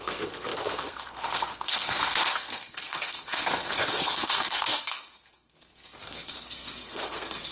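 Clear plastic packaging of an action figure crinkling and crackling as hands work the figure and its parts out of the tray. The sound drops out for about a second about four and a half seconds in.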